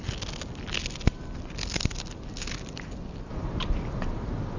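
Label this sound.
cat chewing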